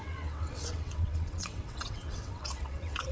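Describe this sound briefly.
A person eating fish curry and rice with the fingers: close chewing and wet mouth sounds, with many short irregular clicks.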